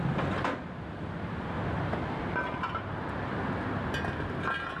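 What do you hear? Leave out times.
Clanks and knocks of a wheel chock being lifted from a metal tool cart and wedged against a truck's front tyre, in three short groups, some with a brief ring, over steady outdoor background noise.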